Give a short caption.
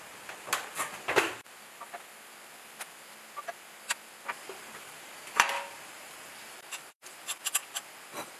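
Metal clinks and clanks of hand tools and parts being worked on a diesel engine during reassembly, scattered irregularly, with a few longer, noisier metallic sounds.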